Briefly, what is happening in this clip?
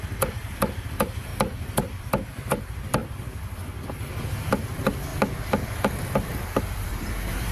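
Cleaver chopping grilled meat.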